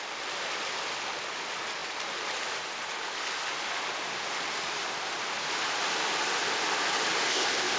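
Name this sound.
surf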